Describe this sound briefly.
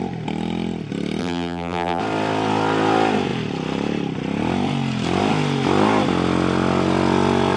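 A 150cc ATV's single-cylinder engine revving up and down again and again, the throttle opened and closed as the quad spins and slides through mud.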